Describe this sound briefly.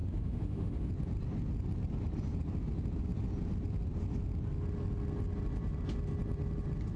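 Airliner cabin noise on approach to landing: a steady, loud low rumble of jet engines and airflow, with a constant droning hum over it. A few faint ticks sound here and there.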